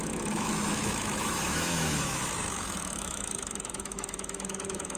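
Bajaj Discover DTS-i motorcycle's single-cylinder four-stroke engine running, revved once about two seconds in and settling back to idle. The engine is worn: the bike is smoking and is in for an engine rebuild.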